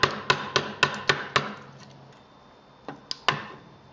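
A wood chisel is being struck to chop out a notch in a softwood 2x2. There are about seven sharp knocks at roughly four a second, then a pause of about a second and a half, then three quicker knocks near the end.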